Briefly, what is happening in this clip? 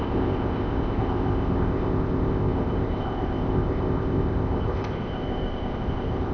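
Steady flight-deck noise of a Boeing 747-400 freighter taxiing: the low, even rumble and hiss of the engines at taxi power and the cockpit ventilation. Over it runs a thin, steady high tone, and a few light clicks come through now and then.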